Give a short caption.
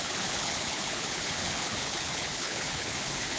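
Water-wall fountain: many thin streams falling down a stone wall into a shallow pool, making a steady, even splashing rush.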